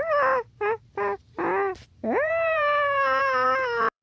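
A person's voice making high-pitched wordless cries: a quick run of short yelps, then from about two seconds in one long held cry that swoops up at the start and wavers near the end.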